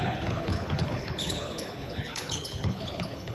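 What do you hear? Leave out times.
Indoor basketball game: a ball being dribbled and bouncing on a hardwood gym floor, with players and coaches calling out indistinctly, echoing in a large hall.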